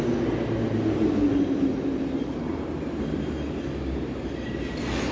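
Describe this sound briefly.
Metro train running alongside the platform, a steady rumble with a slowly falling tone as it slows.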